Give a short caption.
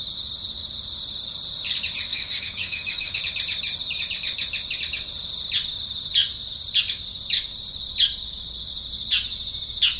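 Steady high-pitched drone of insects, broken by bird calls.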